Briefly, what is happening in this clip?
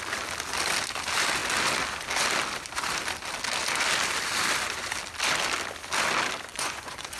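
Plastic tarp crinkling and rustling as it is pulled across the ground and folded over.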